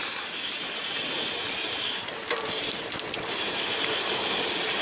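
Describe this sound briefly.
Wind rushing over the mic of a handlebar-mounted camera on a mountain bike riding down a dirt singletrack, with tyre noise and short rattles from the bike over the rough trail.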